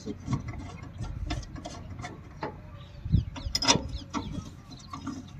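Combine harvester cutter drive gearbox being turned over by hand at its pulley after repair. Its gears and shaft give a string of irregular clicks and knocks, the loudest about three and a half seconds in.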